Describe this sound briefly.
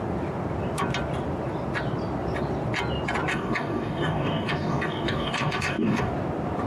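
Irregular metal clicks and clinks as a new suspension ball joint is worked by hand onto the lower control arm's bolts.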